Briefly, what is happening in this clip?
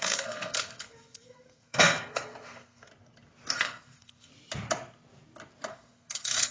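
Flex-head ratchet wrench clicking in bursts as it turns the angle-adjustment bolts on a miter saw's base.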